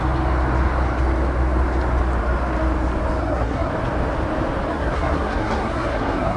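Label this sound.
engine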